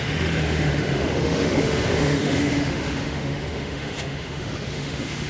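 A motor vehicle engine running with road-traffic noise: a low steady hum, louder for the first couple of seconds and then easing off a little.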